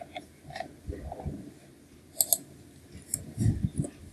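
A few faint computer mouse clicks, with a soft low rustle just before the end.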